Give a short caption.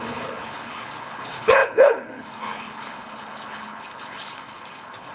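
Dog barking in play.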